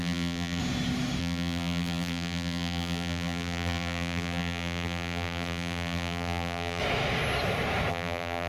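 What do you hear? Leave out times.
Aeroworks SU-31 radio-controlled aerobatic model plane flying past overhead.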